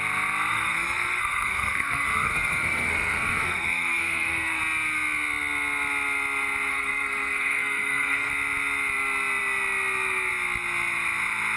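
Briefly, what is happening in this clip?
Motorcycle engine under way, its pitch rising and falling with the throttle through bends, with two abrupt shifts in pitch where gears change, under heavy wind rush on the microphone.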